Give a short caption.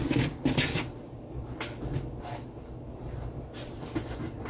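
Handling noise as plastic DVD cases are put down and away.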